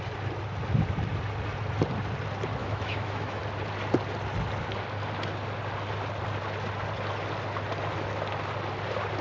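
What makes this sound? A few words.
fountain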